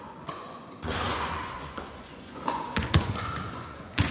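Basketball dribbled on an indoor sports-hall court: a handful of sharp bounces at irregular spacing, with brief squeaks between them.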